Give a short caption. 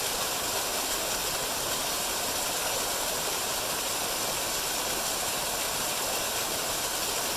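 Waterfall running: an even, steady rush of falling water, mostly a bright hiss.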